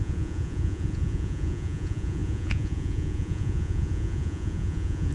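Van moving slowly, its engine and road noise making a steady low rumble inside the cab. A single short click comes a little under three seconds in.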